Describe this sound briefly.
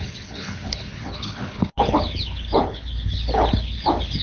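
Chicks peeping in many quick high chirps.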